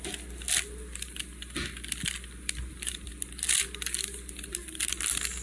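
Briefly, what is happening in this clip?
Plastic Rubik's cube being twisted by hand: a scattering of short clicks and clacks as the layers turn.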